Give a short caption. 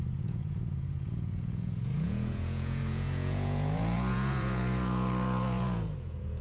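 Side-by-side UTV engines running loud.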